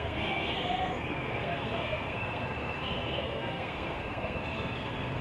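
Steady rumble of a passenger train moving slowly along the tracks, with people's voices mixed in.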